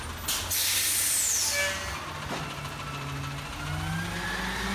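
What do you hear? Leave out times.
Autocar WX64 roll-off truck's diesel engine running.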